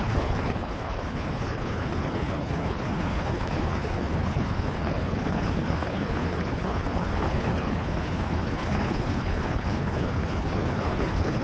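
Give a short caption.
Single-engine light propeller aircraft in flight: a steady drone of engine and propeller mixed with heavy wind rush over a camera mounted outside the airframe.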